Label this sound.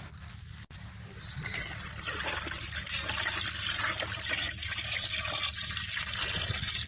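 water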